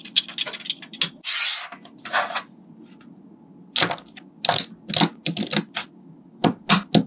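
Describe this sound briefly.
Small neodymium magnet balls clicking as they snap onto one another, in quick runs of sharp clicks, with scraping and rustling as strips of balls are slid and rolled across a table.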